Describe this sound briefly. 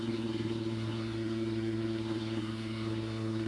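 Turbocharged engine of a Mk2 VW Golf running on a chassis dyno under ECU tuning.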